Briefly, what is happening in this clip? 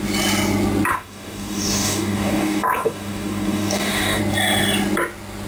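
A wooden spoon scrapes and knocks a chunky tuna pasta mixture out of a glass bowl into a glass baking dish.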